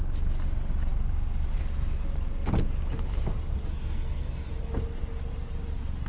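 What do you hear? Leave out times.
A vehicle's steady low rumble, with three sharp knocks.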